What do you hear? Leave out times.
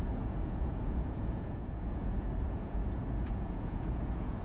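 Steady jet engine and airflow noise inside an Airbus A320's cabin, heard from a window seat beside the engine as the airliner descends on approach to land.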